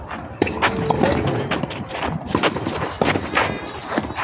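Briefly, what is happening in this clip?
Tennis ball struck by rackets during a doubles rally on a clay court.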